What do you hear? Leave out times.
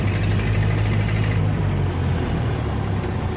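1930 Ford Model A's four-cylinder flathead engine running with a steady low hum, heard from inside the car.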